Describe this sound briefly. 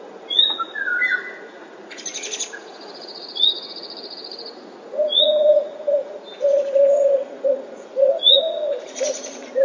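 Morning birdsong from several birds.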